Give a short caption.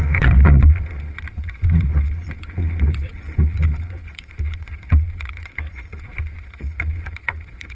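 Scattered low knocks and bumps on a canoe hull as a dog and a person climb in and shift about.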